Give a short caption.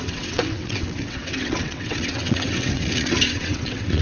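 Bicycle riding over a rough dirt road: a steady low rumble with frequent small rattles and clicks from the bike.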